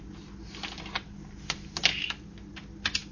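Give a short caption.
Scattered light clicks and taps of a micro USB cable being handled and plugged into a laptop's USB port, the connector and cable knocking against the table and laptop. The clicks come irregularly, a dozen or so.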